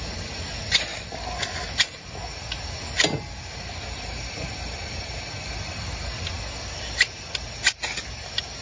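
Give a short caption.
Ferro rod struck several times with a knife sharpener, short sharp scrapes throwing sparks.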